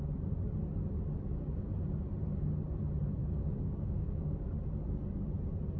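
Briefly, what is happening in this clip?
Steady low rumble of a car's engine and road noise inside the cabin while driving.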